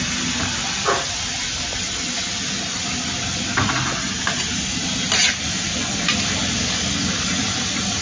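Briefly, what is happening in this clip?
Boiling water hissing steadily in a big wok as a mass of shepherd's purse greens is blanched and stirred.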